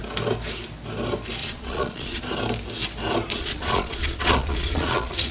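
Scissors cutting through a paper sewing pattern: a steady run of rasping snips, about three a second, as the sketched ruffle piece is cut out.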